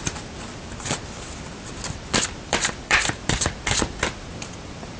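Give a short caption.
Angel Answers oracle cards being shuffled and handled.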